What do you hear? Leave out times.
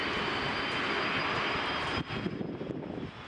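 Boeing 737-800's twin CFM56-7B jet engines at takeoff thrust during its takeoff roll.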